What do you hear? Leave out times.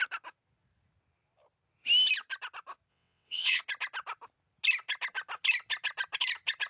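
Grey francolin calling in four loud bouts after a few faint notes.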